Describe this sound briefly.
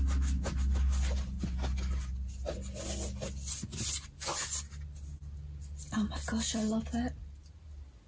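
Hands handling and smoothing layered paper and fabric on a cutting mat: a run of quick rustles, scratches and light taps.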